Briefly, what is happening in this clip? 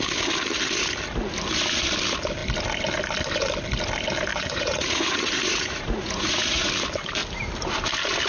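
Soaked basmati rice sliding from a plastic tub into a big aluminium pot of boiling water.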